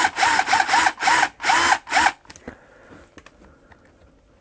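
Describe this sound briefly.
Power drill pulsed in short trigger bursts while a twist bit countersinks pilot holes in a wooden plate, each burst spinning up and down in pitch.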